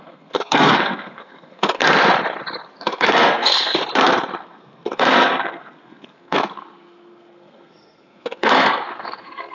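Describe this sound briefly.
Squash ball struck back and forth in a long rally.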